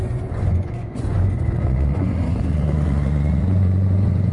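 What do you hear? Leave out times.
Scania 143's V8 diesel engine running, heard at the exhaust tailpipe, its pitch rising and falling several times as it is revved and let drop back.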